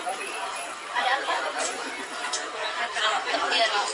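Speech: a woman talking indistinctly, with chatter from other voices around her.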